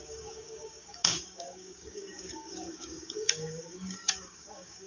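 Piano-key pushbuttons on a Philips L4X-26T portable radio being pressed, giving a string of sharp mechanical clicks. The loudest click comes about a second in, and a quicker run of lighter ones follows over the next few seconds.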